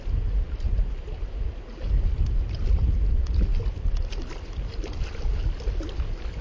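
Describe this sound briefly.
Wind buffeting a GoPro HERO4 Silver's microphone: a loud, uneven low rumble that surges and dips, with faint scattered ticks above it.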